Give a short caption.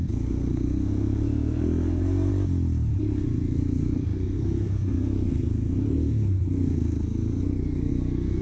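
Motorcycle engine running under way, its note dipping and picking up again several times as the throttle is worked.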